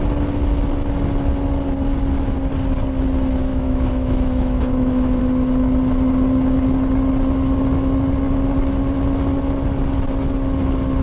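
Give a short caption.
Kawasaki Ninja sport bike engine holding a steady highway cruise.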